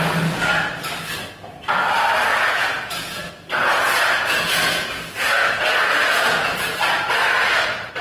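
A hand trowel scraping a burnt-cement finish coat across a plastered wall in a series of long strokes, each lasting a second or two with brief pauses between them.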